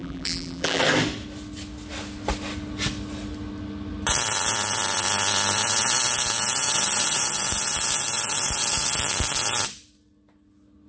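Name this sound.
welder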